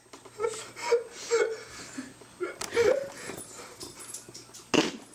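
A young man's short, wheezy bursts of laughter, several in a row at an uneven pace. About five seconds in there is a single sharp noise.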